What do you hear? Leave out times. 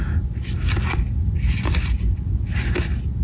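Glossy baseball trading cards being slid one behind another in the hands, giving faint papery swishes and a few light clicks of card edges.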